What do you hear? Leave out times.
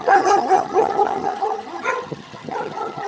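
Dogs yelping and barking in a rapid run of short, overlapping calls.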